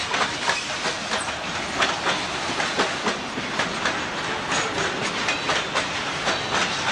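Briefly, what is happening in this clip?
Freight train of covered hoppers and tank cars rolling past close by.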